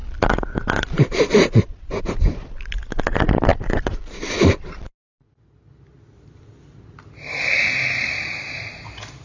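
A dachshund making a quick, irregular run of breathy nose sounds close into a small microphone held at its snout, which stops abruptly after about five seconds. A short hiss follows near the end.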